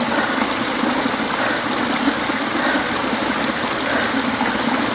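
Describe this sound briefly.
A mountain stream rushing and trickling steadily.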